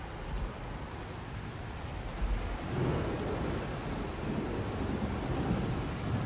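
Thunderstorm: steady heavy rain with a deep rumble of thunder swelling up about two and a half seconds in.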